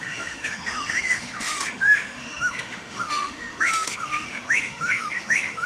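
A flock of white-crested laughingthrushes calling together: a stream of short, quick notes that rise and fall, overlapping one another, with harsher squawking notes mixed in.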